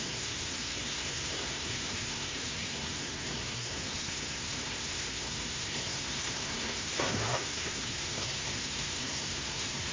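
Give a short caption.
Cubed potatoes deep-frying in a pan of hot oil: a steady sizzle with a few sharp pops from the oil.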